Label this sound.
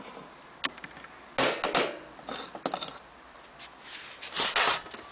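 toy typewriter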